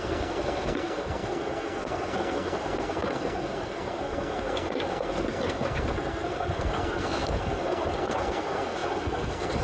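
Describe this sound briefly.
Scattered sharp knocks and clicks from a sink and its packaging being handled, over a steady background rumble.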